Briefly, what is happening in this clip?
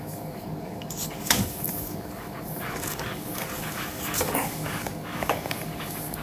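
A plastic treat wrapper crinkling in gloved hands.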